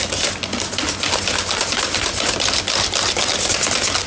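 A kitchen utensil clicking and scraping against a stainless steel mixing bowl, rapid clicks several times a second, as whipped cream is mixed into a vanilla custard base.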